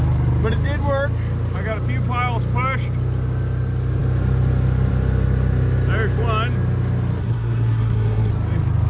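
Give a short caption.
Yamaha Rhino UTV's single-cylinder engine running loud and steady as the machine drives forward, heard from the driver's seat.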